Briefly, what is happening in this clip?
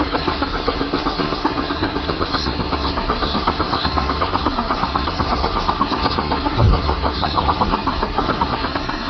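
Outdoor wildlife sound: small birds giving short high chirps over a long run of rapid, even pulses from a calling animal, with a low wind rumble.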